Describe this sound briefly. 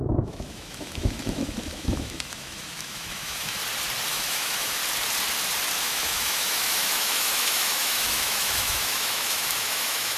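A thunderstorm.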